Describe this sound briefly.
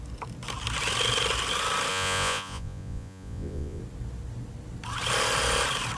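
Computerized sewing machine stitching a seam through denim in two short runs.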